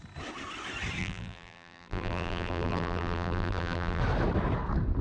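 Arrma Senton RC truck with a 6S brushless motor skimming across flood water, heard through a camera mounted on the truck: a loud rushing of wind and water spray over a low rumble, starting abruptly about two seconds in.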